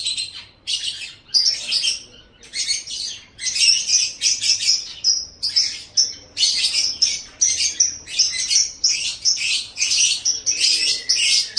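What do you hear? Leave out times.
Lovebird ngekek.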